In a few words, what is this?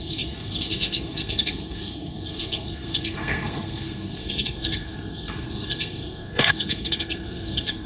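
birds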